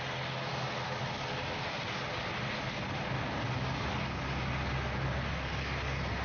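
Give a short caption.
ATR 72-600's twin Pratt & Whitney PW127M turboprops and propellers running at taxi power: a steady propeller drone over a hiss.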